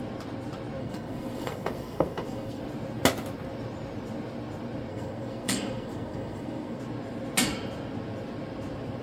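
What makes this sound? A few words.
toy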